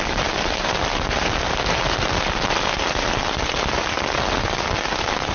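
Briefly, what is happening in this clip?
Steady rain falling.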